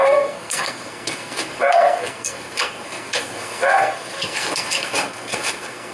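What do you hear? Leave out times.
Small metal clicks and clinks as hands fit the bolts and nuts of a welded steel exhaust manifold onto a Suzuki 425 twin-cylinder motorcycle engine.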